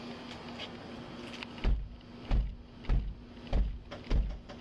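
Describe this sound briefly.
Loud pounding knocks on a house's front door.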